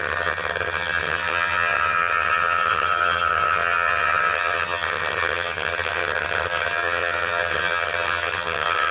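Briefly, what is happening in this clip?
Scale RC Hitachi ZX135US hydraulic excavator model running with a steady whine from its hydraulic drive.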